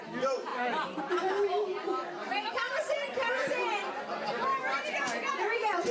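Several voices at once, loud and overlapping, talking and calling out over one another in a room.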